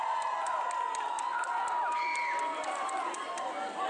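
Audience cheering and screaming, with long held high-pitched shrieks over the din of a crowd.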